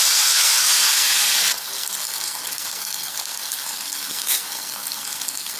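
Malpua batter hitting hot desi ghee in a non-stick pan with a loud sizzle as it is poured. About one and a half seconds in, the sizzle drops sharply to a steadier, quieter frying with small crackles as the batter cake bubbles in the ghee.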